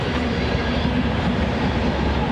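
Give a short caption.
Freight train rolling past at close range, its steel wheels clattering over the rail joints in a loud, steady din.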